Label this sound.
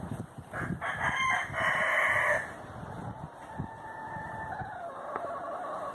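rooster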